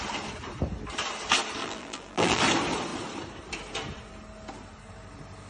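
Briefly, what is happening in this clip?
An excavator's demolition grab tears into the body of a Volvo B7TL Plaxton President double-decker bus: irregular crashes and scraping of metal and glass, over the steady running of the excavator's diesel engine.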